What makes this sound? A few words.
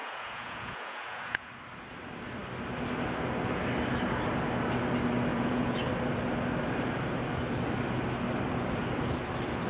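vehicle engine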